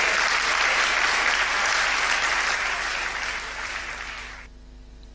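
Audience applauding, slowly fading, then cut off abruptly about four and a half seconds in, leaving a faint hum.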